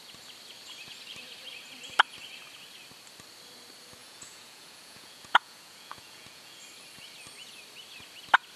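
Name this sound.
turkey call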